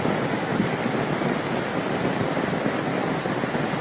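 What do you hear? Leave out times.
Rain falling steadily on corrugated metal roofs and foliage: a continuous, even hiss of rain with no let-up.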